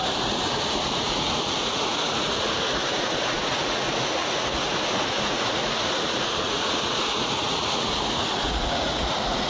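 Waterfall's falling water, a steady, unbroken rush.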